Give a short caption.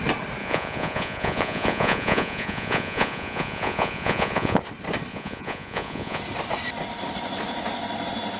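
An electric multiple-unit train passing, its wheels clicking and knocking over the rail joints.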